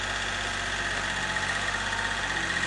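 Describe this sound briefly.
John Deere 4300 compact tractor's three-cylinder diesel engine running steadily while the backhoe hydraulics are worked, with a whine that steps up and down in pitch as the boom and bucket move. There are a couple of light knocks.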